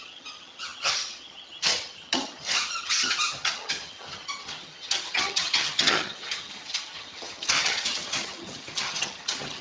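Golden retriever and Jack Russell terrier play-fighting: scuffling, and claws clicking and scrabbling on a hardwood floor, with short play growls and yips. The clicking and scuffling get busier and louder about halfway through, as the retriever grabs and tugs at a cloth.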